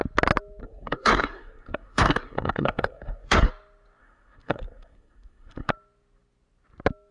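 Shotgun shots fired at flushing woodcock, the loudest about one and three seconds in, among a run of sharp clanks. A metal bell rings with each clank, with single clanks near the end, typical of a hunting dog's bell.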